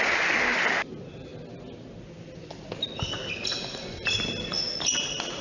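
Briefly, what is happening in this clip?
Table tennis rally: the ball clicks off the bats and table and shoes squeak on the court floor.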